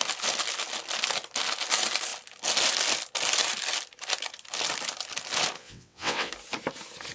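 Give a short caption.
Plastic-covered diamond painting canvas crinkling and crackling as it is taken out of its box and handled.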